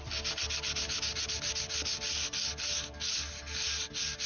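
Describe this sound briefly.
Sandpaper rubbed back and forth in quick strokes over the putty-filled seam of a plastic model ship hull, smoothing the seam away.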